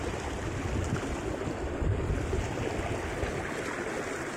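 Steady rush of creek water flowing over rocks.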